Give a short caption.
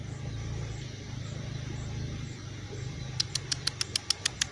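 A bird calling in rapid trains of sharp ticking notes.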